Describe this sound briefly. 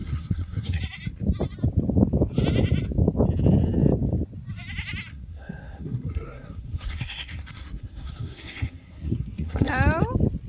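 A flock of Mongolian cashmere goats and sheep bleating.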